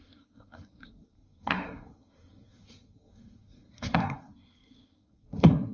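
Three hard knocks while the rusty angle grinder's housing and parts are handled during disassembly. The knocks come roughly two and a half and then one and a half seconds apart, the last one the loudest, with faint handling clicks between.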